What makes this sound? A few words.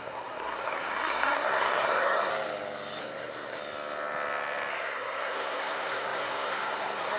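paramotor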